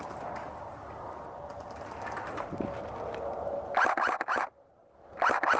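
Airsoft gunfire at close range: a quick string of four sharp shots about four seconds in, then four or five more about a second later, over a rustle of a player shifting behind cover.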